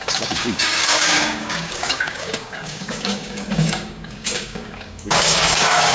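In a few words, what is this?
well bucket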